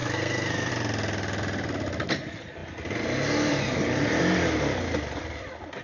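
Motorcycle engine running while riding slowly, revving up and down in the middle, then dropping away toward the end.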